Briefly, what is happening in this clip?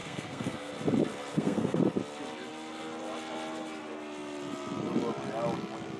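Radio-controlled P-51 Mustang model's OS 95 engine running in flight, its pitch bending up and down as the plane passes.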